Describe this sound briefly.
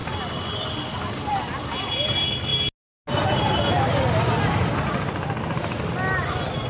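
Busy roadside market ambience: the chatter of many voices over the hum of passing motor traffic.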